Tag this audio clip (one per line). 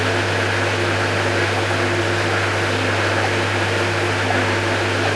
cycle
machine
rinse
soap
wash
washing
washing-machine
water